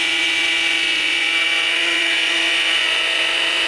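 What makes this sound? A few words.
router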